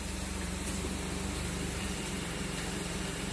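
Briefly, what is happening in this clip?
Daihatsu Ayla 1.0's three-cylinder engine running under throttle as the car pulls slowly forward.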